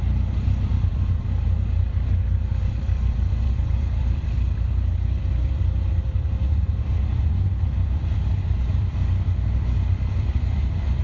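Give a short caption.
Caterham sports car's engine running at low revs as the open car creeps along, a steady low rumble.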